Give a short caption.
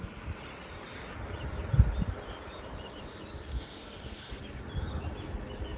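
Outdoor ambience: birds chirping on and off over a steady high insect trill.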